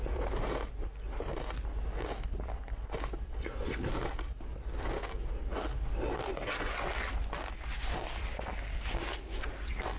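Crunching and chewing a mouthful of frozen shaved ice close to a lapel microphone, with irregular crisp crunches about one or two a second.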